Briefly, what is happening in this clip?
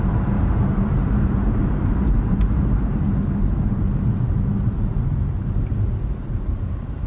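Road and engine noise inside a moving car.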